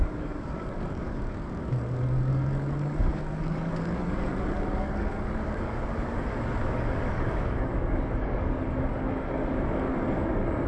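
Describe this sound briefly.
Wind rushing past the microphone and tyre-on-road noise from an e-bike ridden along a street, with traffic passing.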